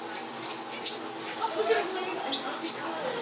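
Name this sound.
squirrel monkey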